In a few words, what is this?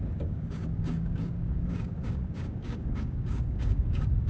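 hand tool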